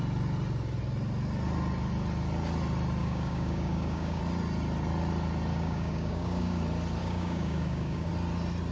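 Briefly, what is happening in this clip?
Kawasaki Brute Force ATV engine running steadily while riding a dirt trail.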